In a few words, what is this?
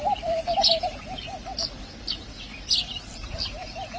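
dove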